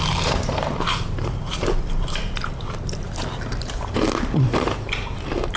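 Close-miked chewing and biting of crispy fried Indonesian street snacks: irregular crunching and wet mouth noises.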